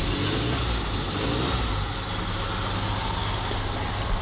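Toyota Hilux pickup's engine running steadily as the truck crawls along a muddy rut.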